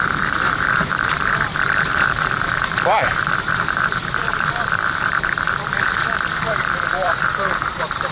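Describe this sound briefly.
Night insect chorus: a steady, high, fast-pulsing trill that carries on without a break.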